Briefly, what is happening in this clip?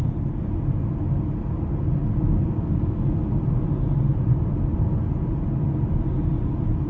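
Steady low road and engine noise heard inside a Mazda's cabin while cruising.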